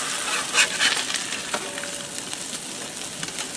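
Bass fillets sizzling in butter in a cast-iron pan over a wood fire, with a few short scrapes of a spatula against the pan as the fillets are worked, the sharpest about half a second in.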